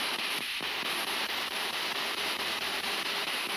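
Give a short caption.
Spirit box radio scanning: a constant loud hiss of static, broken by short chopped fragments of tone as it sweeps between stations.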